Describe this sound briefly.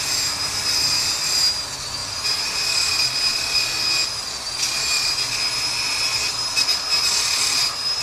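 Cordless drill running at high speed with a grinding bit against steel, throwing sparks. It makes a steady high whine that sags in pitch as it is pressed in.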